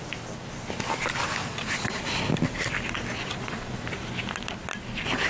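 A teething baby chewing and mouthing a wet cloth hanky: scattered soft wet smacks and sharp clicks, a handful of them, with small rustles between.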